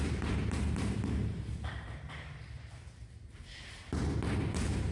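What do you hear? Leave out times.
Rubber mallet tapping a large ceramic floor tile down into its mortar bed.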